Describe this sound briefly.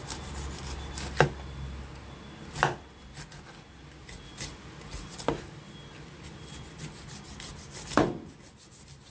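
Cleaver slicing the skin off a whole pineapple.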